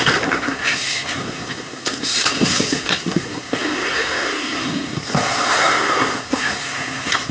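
Brown cardstock being folded and creased by hand: palms pressing and rubbing along the paper, with a longer rubbing stretch in the middle and a few sharp paper crackles and taps.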